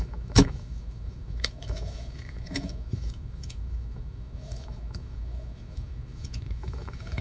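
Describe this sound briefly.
Hands handling the stripped end of a shielded Cat 6 cable, untwisting and straightening its wires: faint ticks and rustles.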